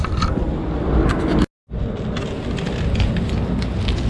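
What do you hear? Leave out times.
Steady low rumbling outdoor noise with scattered light crackles and rustles.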